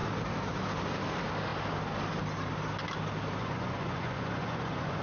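Steady low mechanical hum with a haze of street noise, and a couple of short sharp clicks about three seconds in.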